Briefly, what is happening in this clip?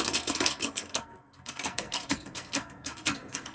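Steel coin-ring die pieces clinking and clattering as they are set and shifted on a granite plate in a press.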